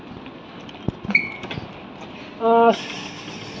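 Airport terminal background noise, with a few faint clicks and a brief high beep about a second in. A short voiced sound comes about two-thirds of the way through.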